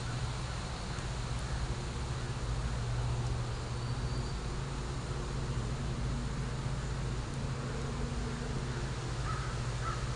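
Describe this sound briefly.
Steady low outdoor rumble beside a burning wood fire pit.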